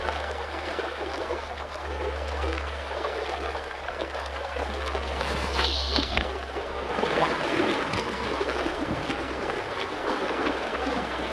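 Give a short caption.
Shallow river water running and gurgling over stones close by, a steady rushing with a low rumble underneath.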